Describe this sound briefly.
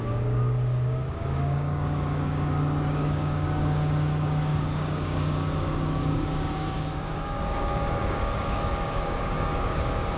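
Suzuki outboard motor running at speed.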